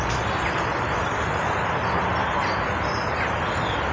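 Steady outdoor background hum with a few faint bird chirps.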